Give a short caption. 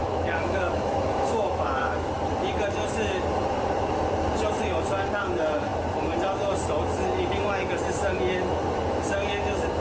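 Steady loud roar of a commercial gas range under a large wok of boiling water, with indistinct voices underneath.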